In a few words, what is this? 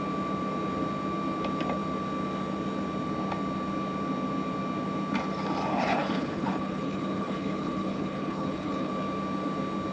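machine hum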